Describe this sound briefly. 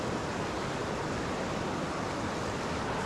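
Shallow river rapids rushing over rock ledges close by: a steady, unbroken sound of white water.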